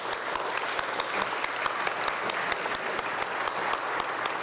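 Audience applauding, with one pair of hands clapping close to the microphone about five times a second above the general clapping.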